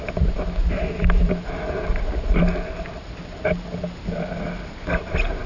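Sound picked up underwater by a camera in its housing: a low muffled rumble with irregular clicks and knocks from water moving around the camera and from handling, the loudest knock about a second in.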